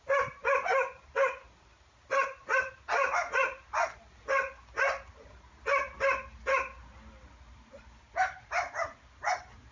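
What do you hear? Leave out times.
A dog barking repeatedly: short barks, often two or three in quick succession, separated by brief pauses.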